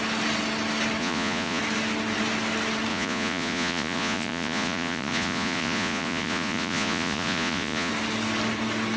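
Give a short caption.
Horizontal hydraulic baler running: a steady machinery din with several constant hum tones from its motor and hydraulic pump.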